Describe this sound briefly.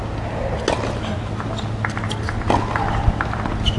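Tennis rally on a hard court: sharp racket-on-ball strikes and ball bounces at irregular intervals, with shoe scuffs on the court surface.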